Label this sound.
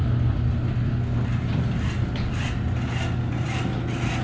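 garage door opener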